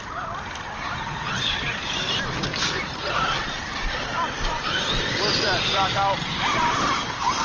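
Electric RC monster truck driving over grass, its motor whirring and tyres rolling, growing louder as it comes closer.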